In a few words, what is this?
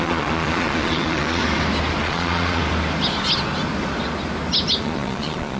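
songbird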